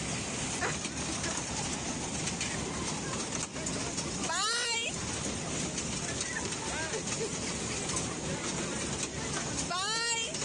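Children's fairground carousel ride running: its cars rumble steadily around a circular rail track amid crowd chatter. Two short, loud, high-pitched calls stand out, about four and a half seconds in and again near the end.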